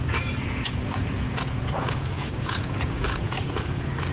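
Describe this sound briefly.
Eating sounds: irregular crisp crackles and crunches as charred grilled balloon frogs are torn apart by hand and chewed, over a steady low hum.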